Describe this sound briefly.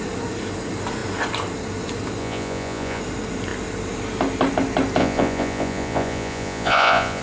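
A spatula stirring a thick curry in a nonstick pot.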